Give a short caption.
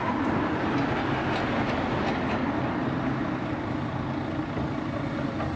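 Cat 323D crawler excavator at work: its diesel engine running steadily under changing load, with a faint whine coming and going and occasional sharp knocks from the digging.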